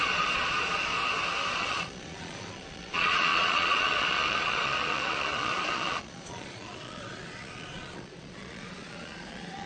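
CNC lathe turning a metal bar: the cut gives a loud, steady high-pitched tone that breaks off about one and a half seconds in and resumes a second later, stopping for good about six seconds in. After that, quieter machine sound with faint rising and falling whines.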